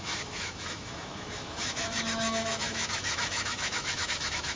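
Fine abrasive pad (Scotch-Brite type) rubbed by hand over the metal leading edge of a propeller blade, polishing out the coarse file marks left from dressing a nick. A couple of strokes come first, then from about two seconds in a quick, even back-and-forth rubbing, several strokes a second.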